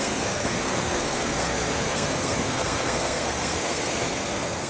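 Fountain's tall water jet shooting up and splashing back down into its pool: a steady, even rush of falling water.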